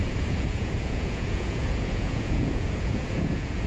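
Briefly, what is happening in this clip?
Whitewater river rapids rushing: a loud, steady sound of churning water with no let-up.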